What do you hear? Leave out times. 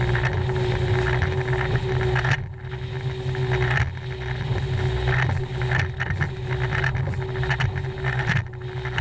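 Champion bass boat running at speed through choppy water: the outboard engine's steady drone under wind on the microphone and the hull slapping and spraying through the waves.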